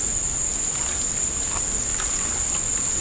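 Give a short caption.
A steady high-pitched trill of night insects, over scattered rustles and footfalls of wild boar moving on the leaf litter and soil of a wallow.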